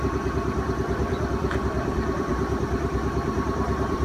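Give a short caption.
JR West 105 series electric train standing at a platform, its equipment humming steadily with a fast, regular pulse.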